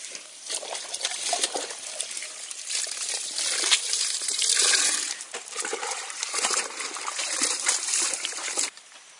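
Water splashing and trickling as wet clothes are lifted, wrung and dropped into a plastic basin, in irregular uneven splashes that stop abruptly near the end.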